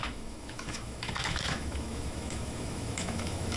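Computer keyboard keys being typed: a quick, irregular run of light clicks, over a steady low hum.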